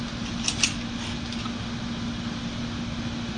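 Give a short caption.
Hobby knife cutting through a thin balsa strip on a building board.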